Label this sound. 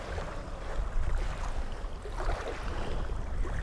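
wind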